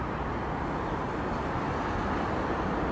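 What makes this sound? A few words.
traffic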